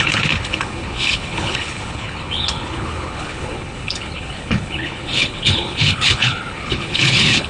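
Steel trowel scraping wet cement mortar on a concrete slab in a short rasping burst, followed by scattered light scrapes and clicks as clay terracotta tiles are handled and set. There is a dull knock near the end as a tile is pressed down.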